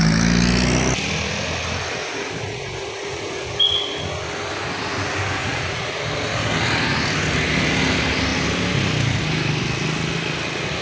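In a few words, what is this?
traffic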